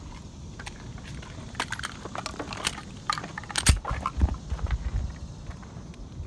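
Metallic clicks and clacks of a Glock 29 10mm pistol being worked by hand to clear a malfunction: tap, slide racked, magazine handled. The sharpest clack comes about four seconds in.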